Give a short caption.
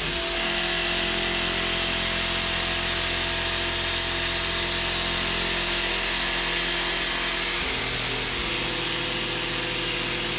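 Tormach PCNC 1100 CNC mill cutting aluminum with a SuperFly fly cutter, facing the top of a large strap-clamped disc.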